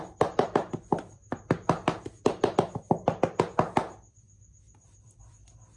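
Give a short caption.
Clear slime being squeezed and pressed by hand, giving rapid runs of small clicking pops.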